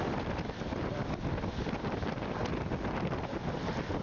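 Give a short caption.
Strong wind buffeting the camera's microphone, a steady loud rumble throughout.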